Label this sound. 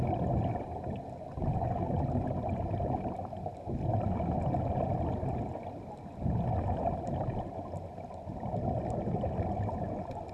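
diver bubbles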